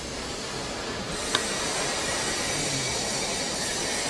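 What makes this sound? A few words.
factory noise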